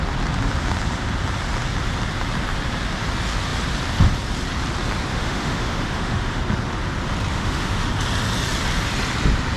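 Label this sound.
rain and traffic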